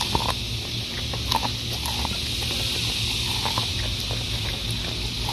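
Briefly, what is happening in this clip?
Cocker spaniel biting and crunching kernels off a cob of corn on the cob.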